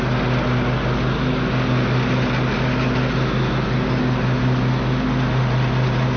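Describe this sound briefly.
Husqvarna YTA24V48 riding lawn tractor's V-twin engine running at a steady speed with the mower blades engaged, cutting grass.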